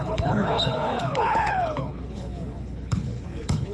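Shouting voices for the first couple of seconds, then a volleyball struck twice by players' hands: two sharp smacks a little over half a second apart, about three seconds in, the loudest sounds here.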